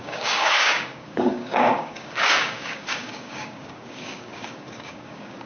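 Wooden bowl parts being handled: a few rubbing swishes and one sharp wooden knock about one and a half seconds in, as a glued ring of segments is set against the turned base disc.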